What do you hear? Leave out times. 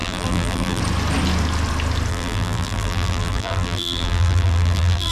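Street traffic.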